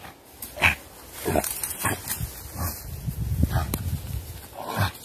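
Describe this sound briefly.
Hunting dogs and a caught wild hog: a string of short, sharp animal cries and barks.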